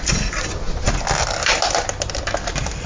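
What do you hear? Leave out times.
Hands handling a computer motherboard and its power supply on a workbench: a scatter of small clicks, taps and knocks of circuit board and metal case against the table.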